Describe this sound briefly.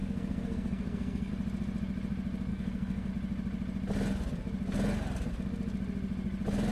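Arctic Cat 700 EFI ATV's Suzuki-built engine idling steadily just after being started.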